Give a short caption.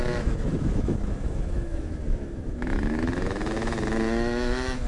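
Yamaha F1ZR's 110 cc two-stroke single-cylinder engine pulling through the gears. The pitch climbs in each gear and drops sharply at each shift.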